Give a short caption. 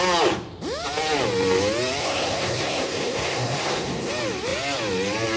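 Power grinder grinding down cured fibreglass mat and resin on a car hood. Its whine wavers up and down as the disc bites and eases, and it breaks off briefly several times.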